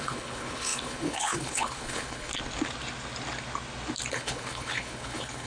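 Close-miked chewing and biting of a person eating: a string of short, crisp clicks and smacks, the loudest about a second in, over the steady hum of an electric fan.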